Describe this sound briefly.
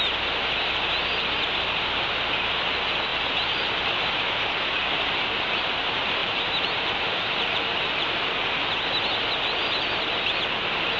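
Steady outdoor hiss picked up by the nest camera's microphone.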